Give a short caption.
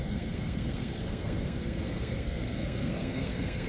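Steady jet airliner noise: a low rumble with a fainter hiss above it, unchanging throughout.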